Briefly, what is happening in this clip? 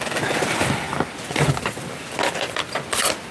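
Acrylic stamp blocks and a plastic ink pad case being handled and set down on a desk: scattered light clicks and sliding rustles.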